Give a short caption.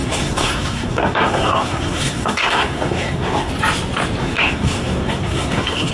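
Woodworking noises from making and fitting a wooden finger joint.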